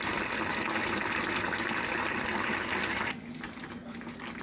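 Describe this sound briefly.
Saucepan of diced vegetables in curry liquid simmering, bubbling steadily.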